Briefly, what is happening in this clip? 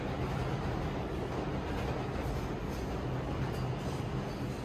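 New York City subway train in the station.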